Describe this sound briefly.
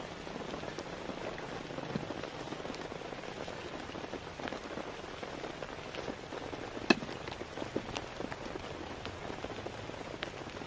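Steady rain falling on wet vegetation and a tarp, with a few scattered sharp taps.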